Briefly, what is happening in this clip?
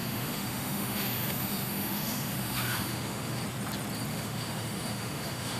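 Insects chirping.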